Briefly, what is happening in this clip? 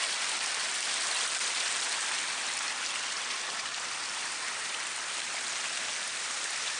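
Water from a man-made backyard waterfall splashing and trickling over stone steps into a pond, a steady rushing hiss.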